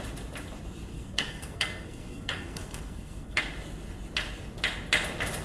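Chalk writing on a blackboard: short, irregular tapping and scratching strokes, a few per second, over a steady low room hum.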